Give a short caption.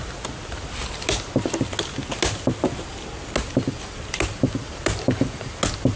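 Large knife chopping into a fresh palm trunk to get at the heart.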